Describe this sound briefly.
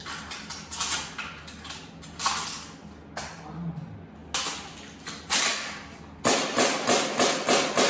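Maruzen live-shell airsoft shotgun being handled: plastic shells and the gun's action clicking and clacking as shells are loaded. Scattered clicks come first.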